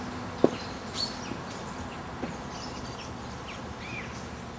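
Outdoor background with small birds chirping here and there, and a single sharp knock about half a second in.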